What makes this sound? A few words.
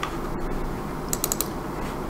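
computer keyboard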